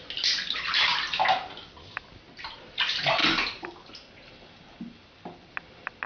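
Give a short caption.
A kitten splashing through shallow bathwater in a tub.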